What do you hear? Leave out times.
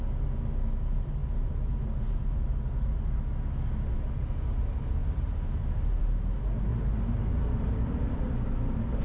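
Inside a moving city bus: a steady low rumble of engine and road noise.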